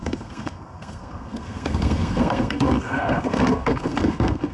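Small plastic cooler being lifted and shifted around on a kayak's deck: a run of knocks, clunks and scrapes, loudest from about two seconds in.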